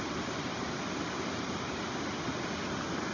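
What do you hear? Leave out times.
Steady rush of creek water flowing over a rock slide into a pool.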